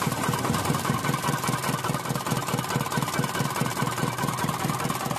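Isuzu Elf's 4HG1 four-cylinder diesel engine running with a fast, regular low pulse and misfiring. The misfire is traced to faulty injectors with clogged nozzle tips.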